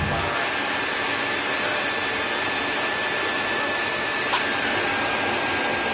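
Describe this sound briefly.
Steady hiss of air and equipment noise in a C-17 cockpit on the ground, with a few faint high-pitched whining tones.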